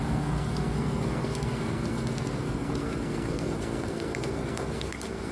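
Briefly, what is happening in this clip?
A steady low machine hum, with scattered faint clicks and ticks over it.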